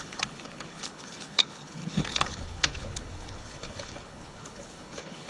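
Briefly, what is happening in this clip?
A car wiring loom and its plastic connectors being handled and pushed into place in an engine bay: scattered light clicks and rustling.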